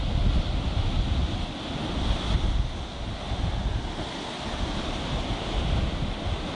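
Ocean surf breaking over rocks and churning into foam: a continuous deep rushing with hissing spray, easing a little in the middle and building again near the end.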